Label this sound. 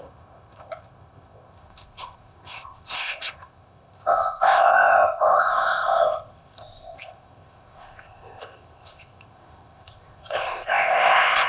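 rooster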